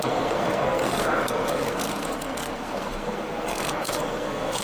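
Light clicks and rustling from handling paper towel and kitchen items at the stove, over a steady background hiss.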